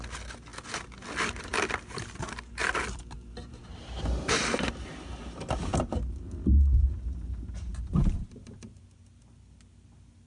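Foil and plastic seed pouches rustling and crinkling as hands flip through them in a storage bin, with two dull thumps about six and a half and seven and a half seconds in.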